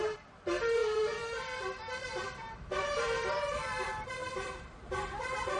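Basuri-type 'telolet' bus air horn playing a tune of stepping notes, in phrases broken by short pauses.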